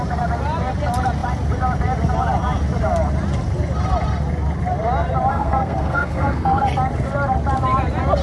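Indistinct voices of people talking in the background over a steady low rumble, with no clear words.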